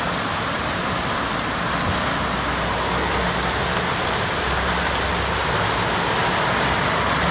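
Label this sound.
rain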